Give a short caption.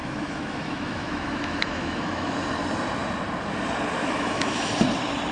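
A burning car's fire makes a steady rushing noise.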